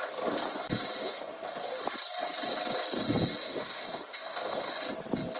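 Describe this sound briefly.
Steel turning tool cutting into a wooden blank spinning on a wood lathe: a continuous rough scraping, broken again and again by short gaps as the tool eases off the wood, over a faint steady hum.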